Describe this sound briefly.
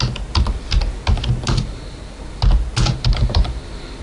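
Typing on a computer keyboard.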